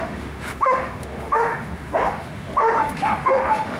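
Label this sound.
dog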